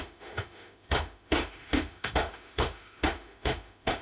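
Boxing gloves punching a heavy punch bag lying on the floor: a run of about a dozen hard thuds, roughly two or three a second, each a heavy blow.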